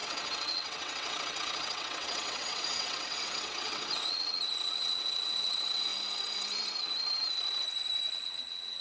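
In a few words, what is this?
metal lathe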